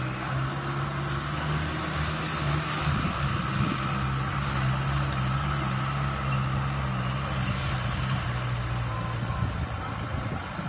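A gas delivery truck's engine runs steadily under load as the truck climbs a steep street, a low drone that eases off near the end.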